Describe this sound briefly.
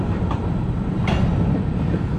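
Freight cars (tank cars, covered hoppers and a boxcar) rolling slowly past on steel rails: a steady rumble of wheels with a few sharp clanks and a faint wheel squeal.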